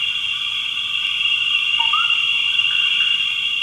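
Crickets chirring steadily, faint, like a night-time insect chorus. About two seconds in comes a brief rising call.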